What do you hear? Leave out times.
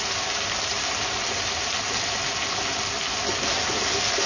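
Cut potatoes frying in hot oil in a kadai, a loud steady sizzle.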